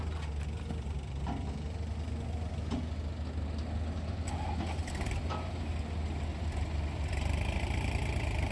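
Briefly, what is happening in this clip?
Diesel engines of a farm tractor and a crawler excavator running steadily, with a few sharp knocks as bucketloads of soil drop into the tractor's trolley.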